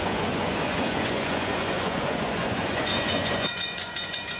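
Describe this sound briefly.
Freight train flatcars rolling past, a steady clatter of wheels on rail.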